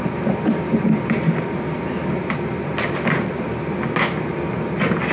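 Irregular light clicks and knocks of Chrony shooting-chronograph parts being handled and fitted together during assembly, with a short cluster of sharper clicks near the end.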